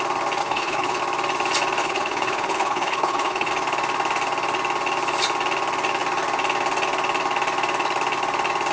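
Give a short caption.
Film projector running: a steady mechanical whir with an even hum and a few faint clicks.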